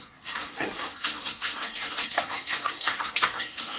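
Small splashes and sloshes of soapy water in a plastic basin as a wet cat moves about in the suds, coming as many short, irregular splashes.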